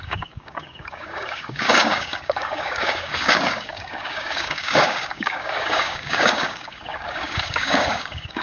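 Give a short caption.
Water splashing as a plastic bucket is scooped through a shallow muddy pool and its load thrown out, bailing the pool down.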